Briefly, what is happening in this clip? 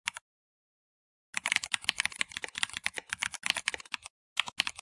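Fast typing on a computer keyboard: quick runs of keystroke clicks broken by short pauses.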